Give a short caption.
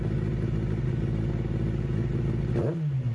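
Kawasaki Ninja ZX-9R inline-four engine running through a WR'S slip-on exhaust silencer, blipped by hand at the throttle.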